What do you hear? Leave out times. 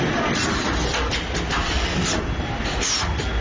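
Vertical sachet packing machine for oil and sauce running, with a steady mechanical clatter broken by frequent sharp clicks and short bursts of noise at an uneven pace.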